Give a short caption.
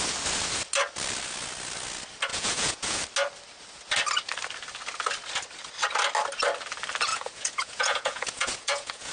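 Hand work on the rear brake drum and hub of a 1950 International Harvester L-120 as it is being cleaned: irregular scrapes, clicks and metal taps.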